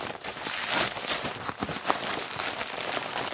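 Bubble wrap and a clear plastic packaging bag crinkling and crackling steadily as they are handled and pulled open by hand.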